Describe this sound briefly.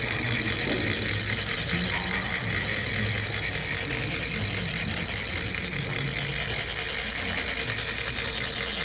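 Several chak-pur, the ridged metal sand funnels of Tibetan sand-mandala making, being rubbed with metal rods. The result is a fine, rapid, steady rasping, the vibration that makes the coloured sand trickle out onto the mandala.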